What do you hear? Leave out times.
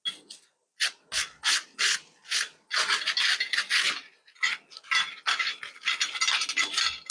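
Plastic cellophane wrapping being pulled and stripped off a motorcycle crash bar.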